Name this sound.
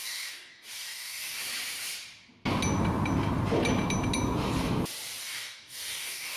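air blow gun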